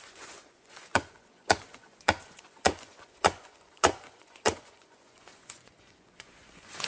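Hatchet chopping into a knot on a pine trunk: a run of seven sharp strikes about every half second starting just over half a second in, then after a short pause two more.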